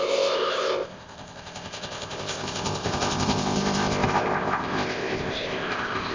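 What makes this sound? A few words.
steam train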